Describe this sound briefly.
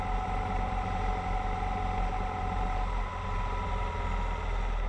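Motorcycle engine running at road speed under heavy wind rush.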